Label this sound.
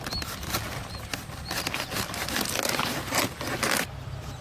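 cauliflower harvest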